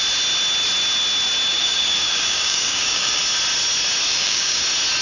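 Circular saw running at full speed and cutting through a sheet of OSB: a loud, steady high whine over the rasp of the blade in the board.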